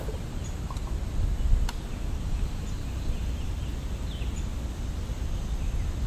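Open-air ambience on a fishing boat: a steady low rumble, two sharp clicks about a quarter second and one and a half seconds in, and a few faint bird chirps.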